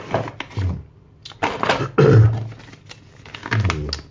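Cardboard box and clear plastic blister tray of a toy drone's packaging being handled and pulled apart, with scraping, rustling and sharp plastic clicks; the loudest clatter comes a little past two seconds in, followed by a paper instruction manual being rustled.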